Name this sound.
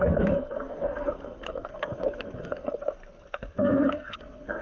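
speargun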